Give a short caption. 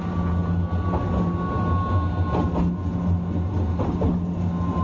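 Hiroshima Electric Railway 1000-series 'Green Mover LEX' low-floor tram heard from onboard while running: a steady low hum with the wheels clicking over rail joints now and then.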